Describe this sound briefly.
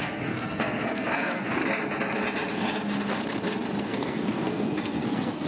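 A load of sugar beets sliding out of the tailgate of a truck tipped steeply on a hydraulic tipping platform and pouring into a pit: a dense, continuous clatter of many small knocks.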